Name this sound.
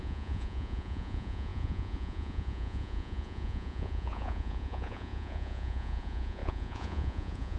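tractor engine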